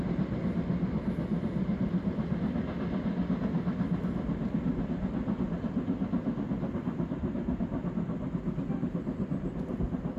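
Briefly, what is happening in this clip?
Steam locomotive 50 3616-5, a German class 50 2-10-0, working a train with a rapid, even beat of exhaust chuffs.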